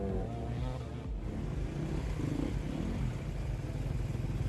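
Enduro dirt-bike engines revving hard under load on a steep off-road climb, the pitch swinging up and down.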